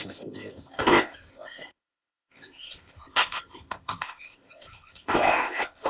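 Steel kitchenware being handled: a ladle clinking against a serving bowl, then a flat steel plate lid clattering and scraping on a cooking pot, with a short high metallic ring near the end.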